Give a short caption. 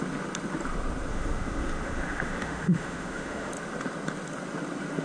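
Underwater ambience heard through a diving camera's housing: a steady hiss and faint hum.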